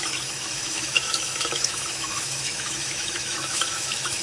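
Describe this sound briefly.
Water running and splashing in a sink as a Yorkshire terrier puppy is rinsed by hand, with small splashes and drips throughout.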